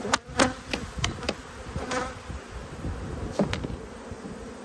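Honey bees buzzing over an opened Langstroth brood box, the colony stirred up and defensive. A few sharp knocks and clicks come through, mostly in the first half and again about three and a half seconds in.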